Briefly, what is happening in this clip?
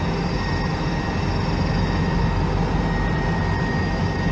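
Steady cabin noise of a Brazilian Air Force helicopter with its engines and rotor running, heard from inside the cabin: a constant high whine and a lower hum over a heavy deep drone.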